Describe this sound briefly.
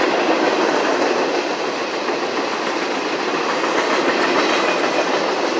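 Freight cars of a CSX manifest train rolling past at close range: a steady noise of steel wheels on rail.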